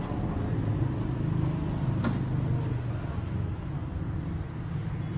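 Steady low hum of a running vehicle engine amid road traffic noise, with one sharp click about two seconds in.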